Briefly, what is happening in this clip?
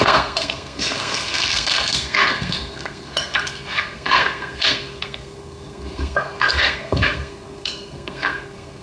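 Kitchen clatter: a spoon scraping and knocking in a mixing bowl and utensils handled on the counter, with many sharp clicks, over a faint steady hum.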